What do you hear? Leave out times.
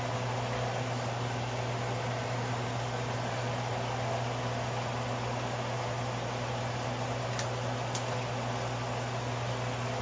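Steady low hum over an even hiss, a fan or motor running.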